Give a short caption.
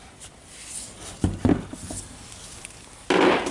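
Irregular metal clicks, scrapes and knocks of hand tools working inside the greasy chuck bit holder of a DeWalt DCH133 rotary hammer: a flat screwdriver scraping out old grease.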